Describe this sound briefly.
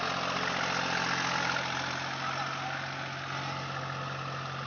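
Deutz-Fahr 50 HP tractor's diesel engine working steadily while pulling a tine cultivator through the soil.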